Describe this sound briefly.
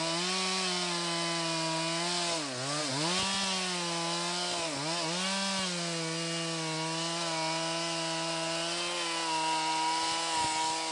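Two-stroke Stihl chainsaw cutting into a large tree trunk.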